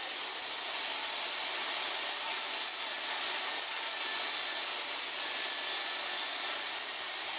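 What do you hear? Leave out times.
DeWalt jobsite table saw running steadily and loudly while ripping plywood into narrow strips.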